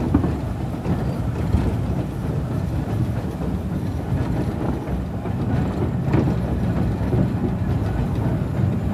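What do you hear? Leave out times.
Narrow-gauge Kerr Stuart steam tank locomotive running along the line, heard from its footplate.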